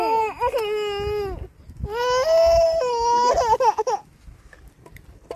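A toddler crying: two long wailing cries of about two seconds each, each falling in pitch at its end, followed by a few faint clicks near the end.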